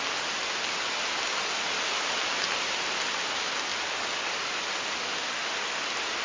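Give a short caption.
Steady rain falling on woodland foliage: an even hiss with a faint drip or two.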